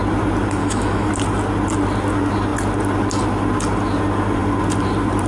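Close-up chewing of noodles, with short, sharp mouth and fork clicks scattered throughout, over a steady background hum.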